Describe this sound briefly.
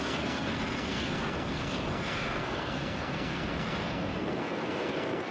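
Southwest Airlines Boeing 737's jet engines running at takeoff power during the takeoff roll.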